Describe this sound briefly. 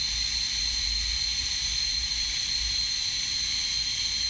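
SEPECAT Jaguar's Rolls-Royce Turbomeca Adour turbofan running steadily on the ground: a loud, even high-pitched whine over a low rumble.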